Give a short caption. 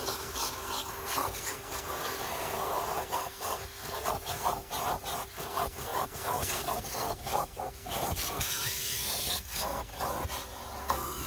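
Vacuum cleaner with a crevice tool working car carpet. A steady motor hum runs under rushing suction air, and the air is choked and released again and again as the nozzle is pressed against and dragged across the carpet pile.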